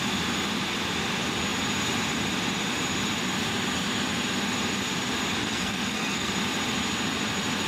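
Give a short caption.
Dassault Falcon 7X's Pratt & Whitney PW307A turbofans running steadily at low power on the ground: an even jet whine with a thin high tone over it, as the business jet starts to taxi.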